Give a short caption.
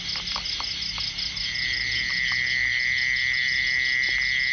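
Night insect chorus.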